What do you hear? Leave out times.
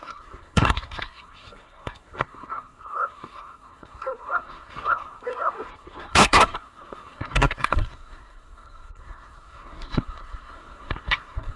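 Hunting dogs barking a handful of short barks, over heavy knocks and bumps from a body-worn camera rig crashing through brush.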